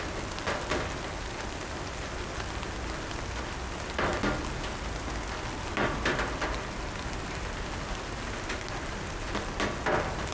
Mesaanitie, Oulu, Finland - Summer rain
Calm summer rain recorded from my open window. Cars driving by. Zoom H5, default X/Y module
30 June, 22:06